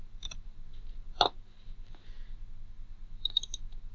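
A few separate computer mouse clicks. There is one about half a second in and a sharper one at about a second and a half, then a quick cluster of clicks near the end.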